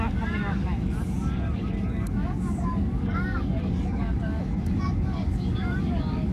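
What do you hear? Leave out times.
Steady cabin noise of a jet airliner descending: a constant engine and airflow rumble, with faint passenger voices on and off.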